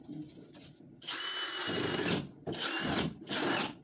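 Power drill driving screws into a drywall sheet, its motor whining in three bursts: one long run of about a second, then two shorter ones in quick succession.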